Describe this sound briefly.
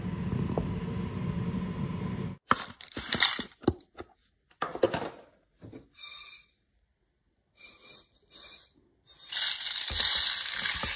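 A steady noise at the stove as toasted sticky rice and dried kaffir lime leaves are stirred in a dry pan.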